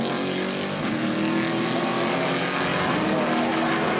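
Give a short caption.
Chevrolet Corvette C7.R race cars' V8 engines at racing speed, revs climbing and falling with gear changes and braking as cars pass several times.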